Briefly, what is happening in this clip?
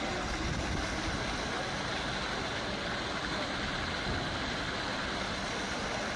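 Steady drone of an engine-driven pump pumping out floodwater through hoses.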